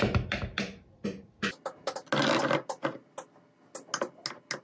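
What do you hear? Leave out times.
Kitchen knife cutting a tiramisu cake on a wooden board: a string of sharp knocks as the blade taps the board, in short clusters, with a couple of longer scraping strokes in between.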